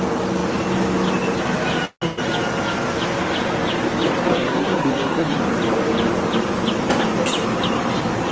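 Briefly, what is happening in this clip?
Outdoor ambience: a faint steady low hum.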